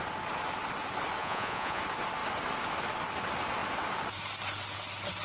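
Kimchi fried rice sizzling in a hot non-stick wok as it is stirred and tossed with a wooden spatula. About four seconds in the sizzle thins a little and a low steady hum comes in beneath it.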